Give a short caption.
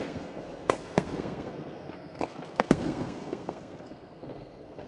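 Fireworks going off: irregular sharp bangs of bursting shells over continuous crackling, with faint short falling whistles now and then.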